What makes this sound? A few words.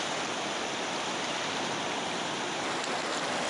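river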